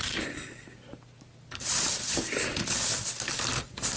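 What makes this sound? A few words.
cloth rubbing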